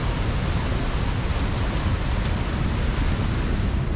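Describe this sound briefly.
Steady roar of a broad waterfall in flood, high muddy water pouring over the drop and rushing past the rocks, with wind buffeting the microphone.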